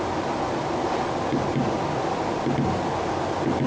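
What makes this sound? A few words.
pushbutton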